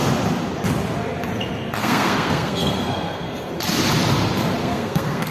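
Volleyballs being hit by hand and bouncing on the hard court floor: several sharp thuds, each trailing off in the echo of a large hall, over players' voices.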